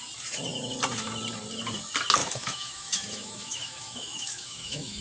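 Scattered small clicks and cracks of hands picking apart crab shells and food over plates and metal trays during a meal, the loudest a couple of seconds in. A steady high-pitched hiss runs underneath.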